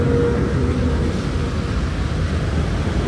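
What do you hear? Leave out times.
Rain-soaked city street: a steady hiss of rain and wet traffic, with a car passing on the wet road.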